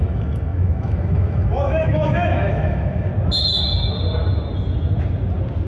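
A referee's whistle blows one high, steady blast about three and a half seconds in, fading over about a second. A distant shout comes just before it, and the low hum of a large indoor sports hall runs underneath.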